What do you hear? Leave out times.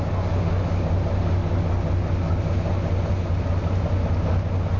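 A small harbour shuttle boat's engine running steadily, heard from aboard, over water wash and wind on the microphone.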